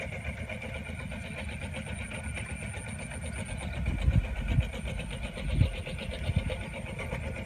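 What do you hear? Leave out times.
Steady low rumble of outdoor ambience.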